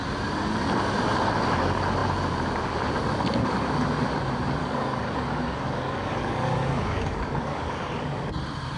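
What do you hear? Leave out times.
Motorcycle engines running at idle.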